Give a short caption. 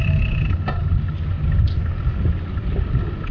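Riding noise from a bicycle with a handlebar-mounted camera: steady low rumble of wind on the microphone and tyres on a concrete path. Above it, a steady high-pitched buzz comes and goes several times.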